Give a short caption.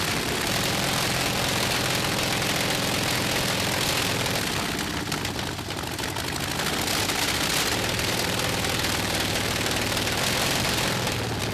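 Shvetsov ASh-62IR nine-cylinder radial aircraft engine running steadily with its propeller turning.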